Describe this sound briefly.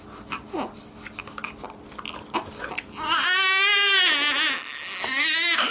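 Newborn baby crying.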